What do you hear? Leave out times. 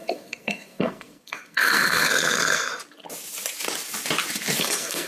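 A man drinking a glass of soju in a few gulps, with close-up swallowing and mouth sounds.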